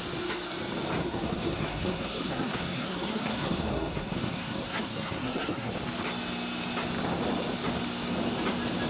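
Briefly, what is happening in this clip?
Norfolk & Western 611, a J-class 4-8-4 steam locomotive, standing under steam: a steady hiss of escaping steam with a low hum and a thin high whine running under it.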